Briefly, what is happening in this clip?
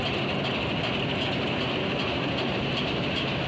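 Combine harvester running steadily as it cuts ripe rice: a dense, loud machine noise of engine and turning header reel and cutter bar.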